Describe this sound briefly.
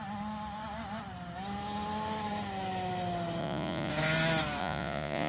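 Mini motocross bike engine revving up and down as it is ridden.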